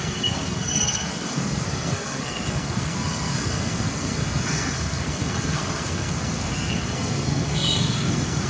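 Steady rushing outdoor background noise with a few brief high-pitched chirps scattered through it.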